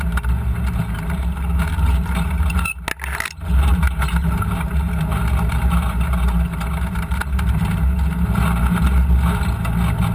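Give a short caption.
Side-by-side UTV engine running as the machine drives a dirt trail, heard close from on board as a steady low drone.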